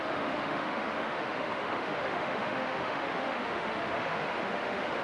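Steady rushing of water from a passing container ship's bow wave and wash, with a faint steady hum under it.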